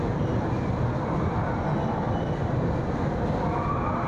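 Steady running noise of a moving passenger train: a continuous low rumble of the coach rolling on the rails at speed.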